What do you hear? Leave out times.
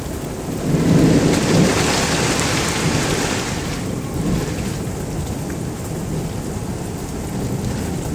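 Thunderstorm: steady rain with rolling thunder.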